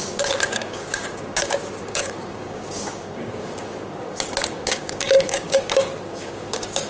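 A metal spoon clinking and tapping against a glass while pesto is scraped out onto pasta in a frying pan: scattered short clicks, with a few ringing clinks about two-thirds of the way through.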